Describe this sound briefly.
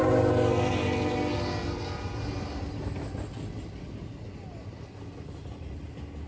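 CSX freight train's diesel locomotives sounding a multi-chime air horn in two long blasts.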